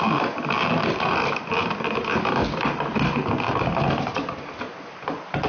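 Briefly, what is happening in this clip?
Electrical wires being folded and shoved back into a wall outlet box by hand: irregular rustling and scraping of wire against the box.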